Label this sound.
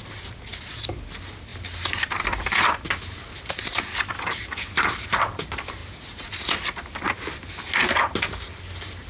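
magazine pages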